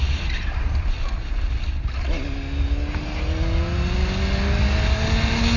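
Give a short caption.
Motorcycle riding at speed, heard from on the bike.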